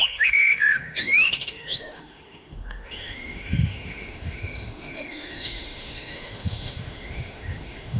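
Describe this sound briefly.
Songbirds chirping and singing.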